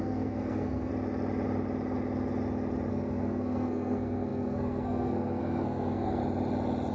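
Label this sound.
powerboat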